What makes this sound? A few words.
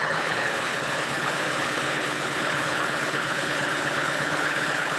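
diesel engine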